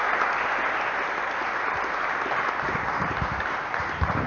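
Audience applauding, a steady spread of clapping that begins to thin out near the end.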